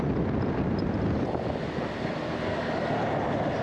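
Wind buffeting the microphone over the steady running of a small motorcycle and its tyres on the road, from the pillion seat of a moving motorbike.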